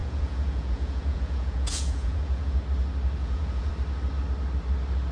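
Amtrak GE Genesis diesel locomotive idling at a standstill with a steady low drone. About two seconds in comes one short, sharp hiss of air from the train's air brakes.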